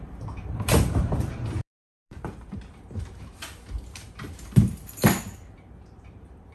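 A door opening about half a second in, then a string of light clicks and knocks as a Shiba Inu greets a person coming home: paws and claws on a vinyl floor, footsteps and a bag being put down, with two louder knocks about four and a half seconds in. Quiet room tone follows for the last couple of seconds.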